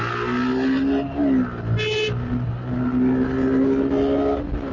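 Suzuki Gixxer SF 155 single-cylinder engine running while riding, holding a fairly steady pitch with small shifts, plus a brief high-pitched beep about one and a half seconds in.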